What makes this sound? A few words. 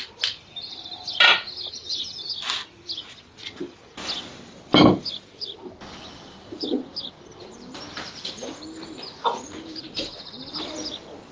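birds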